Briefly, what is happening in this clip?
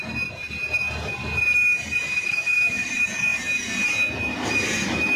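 Big lathe turning a large steel roller with the cutting tool taking a cut along its surface. A steady high-pitched squeal runs over the machine's running noise.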